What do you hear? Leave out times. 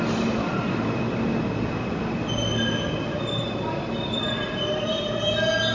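R160 subway train running into an underground station: a steady rumble of wheels on rail with a long high wheel squeal.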